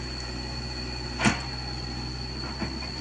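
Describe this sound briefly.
Komatsu PC75UU mini excavator's diesel engine running steadily under a steady high whine, with several sharp metallic clanks from the bucket and arm as it digs and moves soil.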